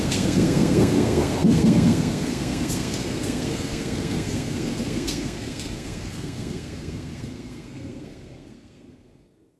Sound effects > Natural elements and explosions
THUN-Samsung Galaxy Smartphone, CU Thunder Crash, Loud, Distant Rain Nicholas Judy TDC
A loud thunder crash and distant rain.
Phone-recording, rain, loud, crash, lightning, thunder, rumble, distant